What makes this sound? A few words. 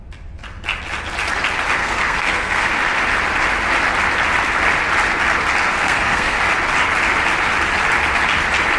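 audience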